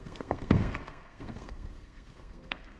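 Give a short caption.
A car door of a Volkswagen Golf GTI TCR being worked.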